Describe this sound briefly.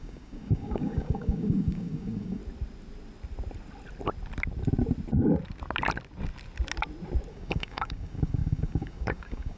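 Underwater water noise: uneven low rumbling and gurgling from movement through the water, with scattered sharp clicks and knocks.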